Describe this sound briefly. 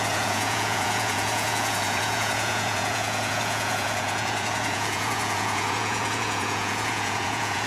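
Massey Ferguson 510 combine running as it harvests soybeans: a steady machine drone that slowly grows quieter.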